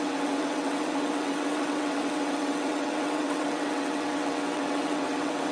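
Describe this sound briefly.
TIG welding arc from a Miller Dynasty 300 buzzing steadily as a small weld puddle forms.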